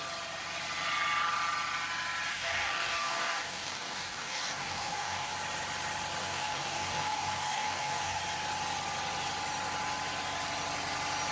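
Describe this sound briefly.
Horizontal band resaw running under test, sawing wood fed along its conveyor belt: a steady machine hum with several held tones and a few brief louder swells.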